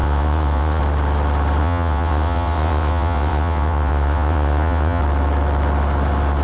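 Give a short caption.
Small aircraft engine running steadily in flight, heard loud from on board.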